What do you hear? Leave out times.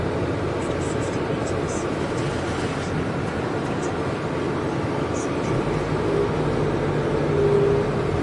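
Steady low engine hum and road noise heard from inside a car cabin as the car moves slowly along a paved street.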